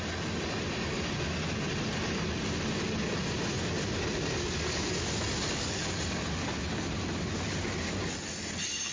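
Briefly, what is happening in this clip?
Freight cars (tank cars, covered hoppers and boxcars) rolling past at speed: a steady rumble of steel wheels on rail with thin, high-pitched wheel squeals on and off.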